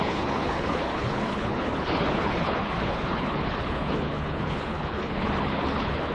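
Mountain river rushing over rocks in white water: a steady, even roar of running water.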